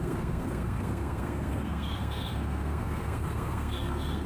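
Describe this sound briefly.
Diesel engine of a government bus idling close by, a steady low rumble, with the noise of a busy bus stand around it.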